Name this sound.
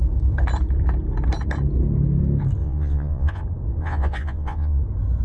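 spoon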